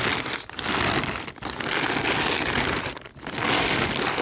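Clear plastic bag of decomposing dry leaves crinkling as it is handled and turned over. The crinkling comes in several spells with short breaks, the deepest about three seconds in.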